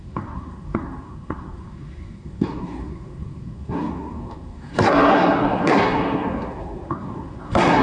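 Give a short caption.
Tennis balls struck by rackets during a groundstroke rally, sharp pops echoing in a large indoor hall.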